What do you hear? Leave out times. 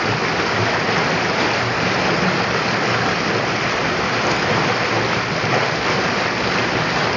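Stream water pouring over rocks into a pool, splashing steadily with no change in level.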